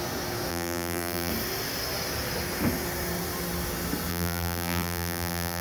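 Nakamura-Tome WTW-150 CNC lathe running under power, a spindle turning a steel workpiece with coolant hissing. A steady hum gives way to a lower tone a little past halfway, with a sharp knock about two and a half seconds in.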